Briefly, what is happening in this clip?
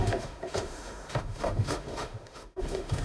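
Draw knife shaving a wooden ox-yoke beam, the blade scraping off shavings in repeated short strokes.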